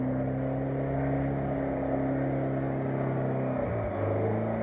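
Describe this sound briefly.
UAZ-469 engine running under throttle as the 4x4 spins circles on ice.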